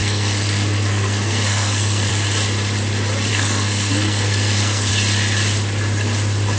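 A spatula turning shredded cabbage and peas in a kadhai: a soft scraping and rustling that swells about once a second with each stroke, over a steady low hum.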